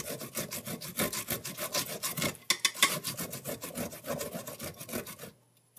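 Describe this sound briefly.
Fresh ginger root grated on a flat metal hand grater resting on a plate.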